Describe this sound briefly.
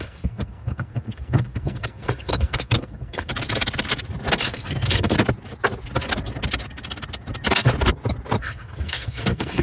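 Irregular clinking, rattling and knocking of hand tools and metal parts being handled, in many short uneven strokes.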